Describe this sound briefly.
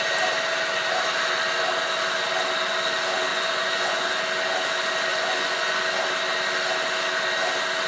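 Horizontal milling machine face-milling a block of Somers Electem No 5 die steel.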